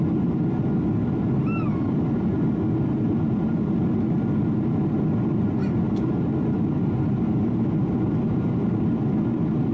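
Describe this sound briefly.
Steady cabin roar of a Boeing 777-300ER in the climb, from its GE90 turbofan engines and the airflow, heard inside the passenger cabin by the wing.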